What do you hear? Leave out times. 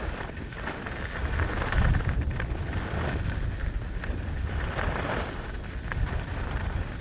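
Skis sliding and carving on groomed snow: a steady scraping hiss that swells and eases with each turn, with wind rumbling on the microphone.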